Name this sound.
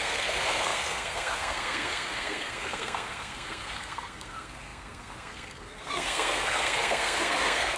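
ocean waves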